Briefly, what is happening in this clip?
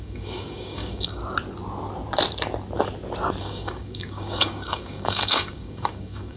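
Close-miked mouth sounds of someone eating homemade nachos: irregular chewing and crunching of sauce-soaked tortilla chips, with wet smacks and clicks as sauce is sucked off the fingers. A few louder crunches stand out.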